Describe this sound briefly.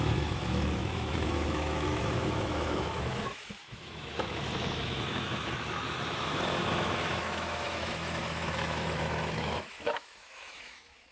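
Corded jigsaw running and cutting through wooden boards. It cuts in three long runs.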